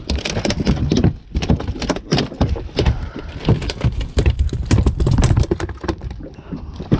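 Irregular knocks, taps and clatter on a small boat's deck, footsteps among them, as fish and gear are handled after a catch.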